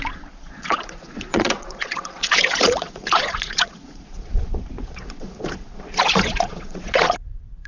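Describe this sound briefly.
Water splashing and handling knocks at the side of a kayak as a crappie is clipped onto a rope stringer and put back in the water with the other caught fish.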